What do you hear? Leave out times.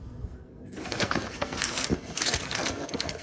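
Paper shopping sack rustling and crinkling as it is handled.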